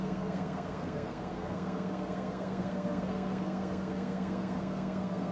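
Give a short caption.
A steady machine hum with one strong, unchanging low tone and fainter higher tones above it, like a household appliance or fan running.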